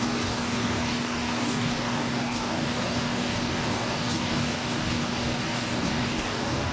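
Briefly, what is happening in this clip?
Steady whir of a kitchen ventilation fan with a low hum, over soft handling noises as raw pork shoulders are wiped with paper towels and moved on a stainless steel table; a few light knocks.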